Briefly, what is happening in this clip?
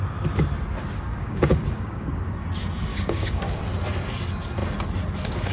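A hand handling a packaged 1:6 scale model motorcycle in its plastic tray and protective fabric: a few soft clicks and rustles.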